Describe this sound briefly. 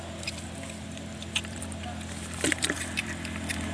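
A motor running steadily with a low hum that grows a little louder.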